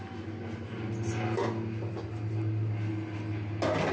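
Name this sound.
room noise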